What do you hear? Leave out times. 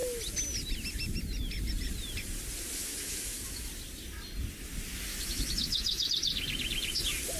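Birdsong.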